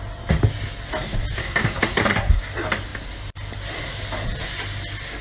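Microfibre cloth rubbing over a stainless steel gas cooktop in uneven wiping strokes, buffing the steel with polish. There is a brief break about three and a half seconds in.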